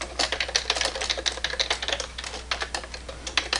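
Computer keyboard typing: faint, quick, irregular keystrokes as a line of code is typed.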